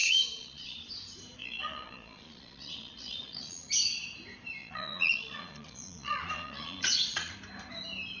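Oriental magpie-robin (kacer) singing: a string of varied whistles, trills and harsh chirps, with several sharp, louder notes among them.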